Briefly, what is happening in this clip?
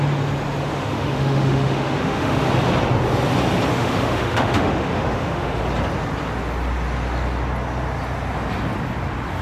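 Road traffic: the engines of vehicles running and passing, rising and falling over a steady background of traffic noise.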